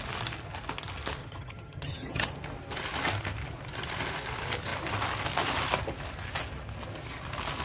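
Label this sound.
plastic bag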